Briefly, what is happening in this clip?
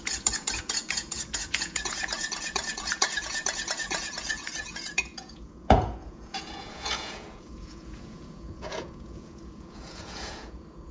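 Wire whisk beating eggs in a stainless steel mixing bowl.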